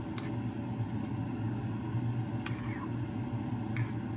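A steady low mechanical hum with a faint steady tone above it, and three faint short clicks a second or two apart.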